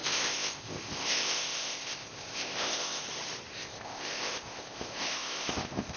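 Tall grass and brush swishing and rustling as people push through it on foot, in repeated swells about one per stride.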